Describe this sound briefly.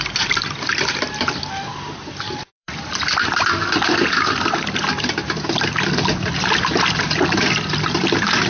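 Water sloshing and splashing in a stainless-steel bowl as raw chicken drumsticks and eggs are washed by hand. It comes in several stretches separated by abrupt breaks.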